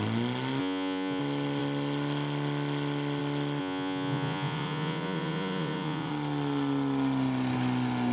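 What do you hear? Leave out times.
Portable fire-pump engine running hard under throttle while it pumps water out to the hose lines.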